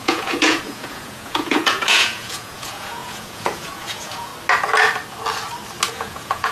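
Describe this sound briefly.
Plastic clicks, knocks and rattles as the green dust cup and nozzle of a Hitachi R18DL cordless handheld vacuum are taken apart and handled.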